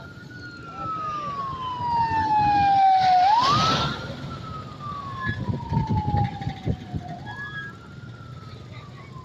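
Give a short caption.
Emergency vehicle siren on a wail cycle: each cycle rises quickly in pitch.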